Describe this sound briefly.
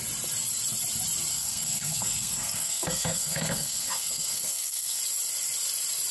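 Tap water running into a stainless steel kitchen sink, with a few short knocks and clatters of things handled in the sink.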